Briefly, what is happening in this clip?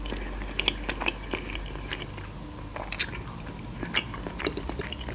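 A person chewing soft avocado slices: wet mouth sounds with scattered small clicks and smacks.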